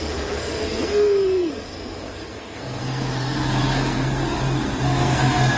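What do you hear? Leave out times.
A small car passes.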